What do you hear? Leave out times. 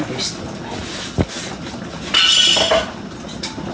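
Cutlery and ceramic plates clinking and knocking on a tiled counter as food is handled, in scattered sharp taps, a few of them ringing briefly.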